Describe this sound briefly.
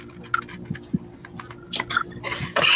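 Scissors cutting through a sheet of patterned scrapbook paper along a curve: a run of short crunchy snips and clicks, with a few louder crunches as the blades close and the page is turned.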